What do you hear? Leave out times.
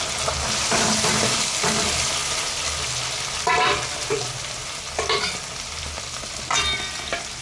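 Steel ladle stirring dal into a hot tempering in a steel kadhai: a steady sizzle, with a handful of sharp scrapes and knocks of metal on the pan.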